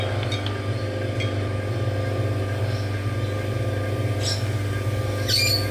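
Electric potter's wheel motor humming steadily while the pot is trimmed, with two short high squeaks about four and a half and five and a half seconds in.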